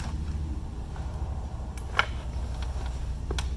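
A few light clicks from the metal TriForce carpet stretcher as its pinner and handle are worked, one sharper tick about two seconds in, over a steady low hum.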